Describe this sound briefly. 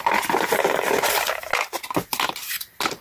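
Paper and cardboard packaging rustling and crinkling, with sharp clicks and knocks, as coiled USB cables are pulled out of a small cardboard box.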